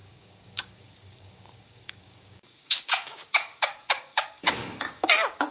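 A quick run of kissing smacks and squeaky chatter, about four to five a second, begins about two and a half seconds in, from a man and his Indian ringneck parakeet. Some of the later ones slide down in pitch like short squeaks. Before that there is only a faint low hum with a couple of small clicks.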